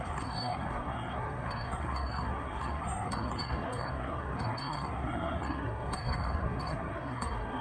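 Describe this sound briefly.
High, tinkling chime-like tones ringing on and off at the same few pitches over a steady low hum, with faint scattered clicks.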